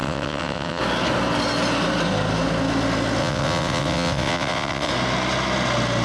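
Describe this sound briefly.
Bobcat S185 skid-steer loader's diesel engine running continuously, its pitch shifting up and down again and again as it works.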